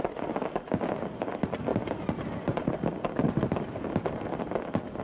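Aerial firework shells bursting in a dense barrage: several sharp bangs a second with no pause, over a continuous noisy background.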